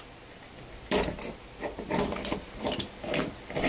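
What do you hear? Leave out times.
Small clicks and plastic-bag crinkling as a steel watch case is handled in a bench press, wrapped in a clear plastic bag.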